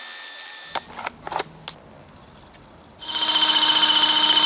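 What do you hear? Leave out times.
Electric water pistol's motor whirring in two runs.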